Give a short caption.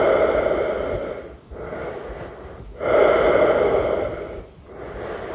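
A man's slow, deep, audible yogic breathing while he holds a back-strengthening pose.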